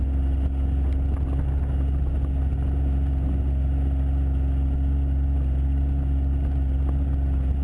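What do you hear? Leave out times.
John Deere Gator 855D's three-cylinder diesel engine running under load.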